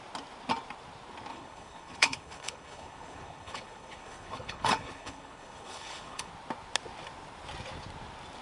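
Twigs burning and crackling in a small metal twig stove (a Bushcraft Essentials Bushbox), with scattered pops and two louder cracks about two and four and a half seconds in.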